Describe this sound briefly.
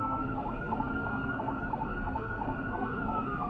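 Emergency vehicle siren sounding continuously.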